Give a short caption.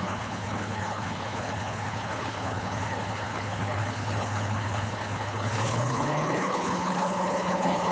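Class 55 Deltic diesel locomotive's twin Napier Deltic two-stroke engines idling with a steady low hum.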